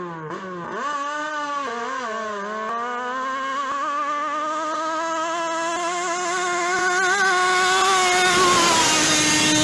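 Thai longtail racing boat's engine revving in short blips, then climbing steadily in pitch and growing louder as the boat comes on at full speed. Near the end it peaks with a rush of spray and the engine note drops as the boat passes.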